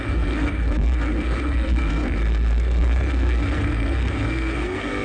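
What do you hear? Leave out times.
The LS V8 engine of a rock bouncer buggy running hard under load on a hill climb, its pitch wavering up and down as the throttle works. It is very loud and the recording is pinned at full level.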